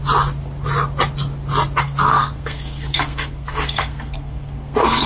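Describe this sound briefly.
A person eating spicy noodle soup with chopsticks: small clicks of chopsticks and bowl, chewing, and short slurps of noodles.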